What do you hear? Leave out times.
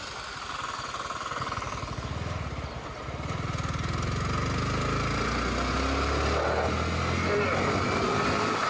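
Yamaha R15 V3 single-cylinder motorcycle engine pulling away.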